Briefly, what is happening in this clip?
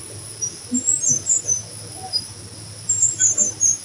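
Marker pen writing on a whiteboard: faint clusters of short, high squeaks as the tip is drawn across the board, with a few soft taps of the tip.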